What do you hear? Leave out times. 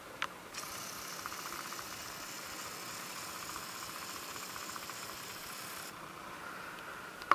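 Handheld camera handling noise.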